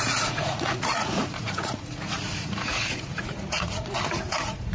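Wet cement mortar being scraped and spread over concrete blocks with a hoe and a trowel: a run of short scrapes and knocks, metal on mortar and block.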